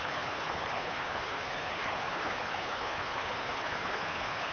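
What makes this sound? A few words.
river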